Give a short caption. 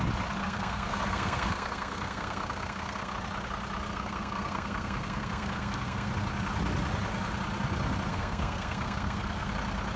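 Diesel engine of heavy earthmoving machinery running steadily at an even pace.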